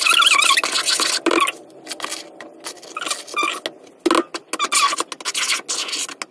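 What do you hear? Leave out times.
Metal spoon scraping and stirring dry cake mix into wet batter in a plastic mixing bowl, in irregular scratchy strokes.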